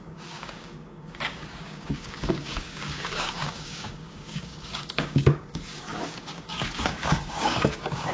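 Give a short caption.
A cardboard mailer box being opened by hand: scattered scrapes, taps and rustles of cardboard flaps and paper packing.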